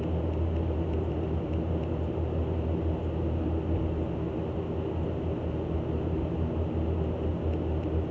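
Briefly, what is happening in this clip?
A steady low mechanical hum with a constant drone, unchanging throughout.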